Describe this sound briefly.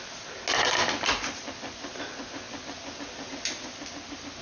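Handling sounds of a Dyson Corrale cordless flat iron being clamped onto a section of hair and drawn through it. A couple of light clicks come first.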